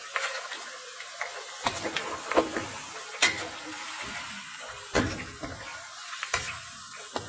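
A wooden spatula stirring and knocking irregularly against a wok, over the steady sizzle of instant noodles cooking in a little liquid.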